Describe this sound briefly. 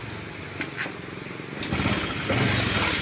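Honda Supra X 125's single-cylinder four-stroke engine running quietly.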